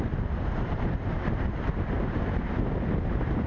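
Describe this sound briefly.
Motorcycle riding at highway speed: steady rush of wind buffeting the microphone, with engine and road noise mixed in beneath it.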